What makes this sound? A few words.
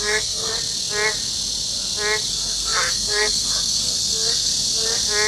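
insects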